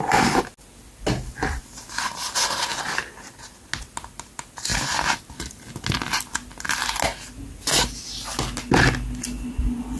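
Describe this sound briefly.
A paper sticker being peeled off its backing sheet, with the sheet crinkling and rustling in the fingers, broken by a few sharp clicks from handling a hard plastic toy.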